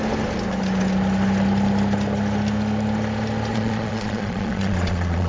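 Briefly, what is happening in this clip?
Gator utility vehicle's engine running as it drives along a gravel track, with the rush of tyres on gravel.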